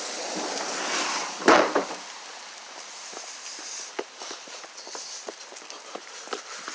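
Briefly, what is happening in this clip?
Heavy rain falling around and onto a phone, a dense steady hiss dotted with crackling drop hits.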